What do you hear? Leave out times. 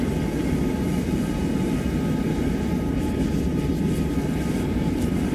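Gas forge burner running: a steady, even rushing noise, strongest in the low range.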